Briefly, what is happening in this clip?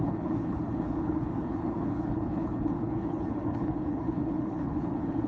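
Boeing 767-300ER in flight, heard from inside the cabin: a steady drone of the jet engines and the rushing air, with a faint steady whine above it.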